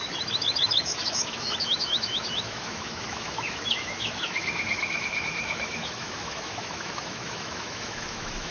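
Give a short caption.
Steady rush of a waterfall, with birds singing over it: several times a quick run of high chirps, and in between short held whistles.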